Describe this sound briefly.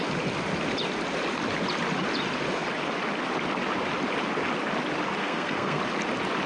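Stream water running steadily over rocks, an even rushing sound.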